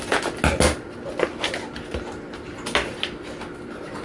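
Scissors snipping through the wrapping of a rolled diamond-painting canvas. A few sharp cuts come, the loudest about half a second in, with light rustling of the wrapping between them.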